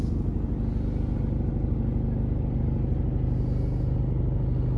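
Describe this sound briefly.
Mercedes Actros 2545's 12.8-litre straight-six diesel idling steadily in neutral, heard from inside the cab.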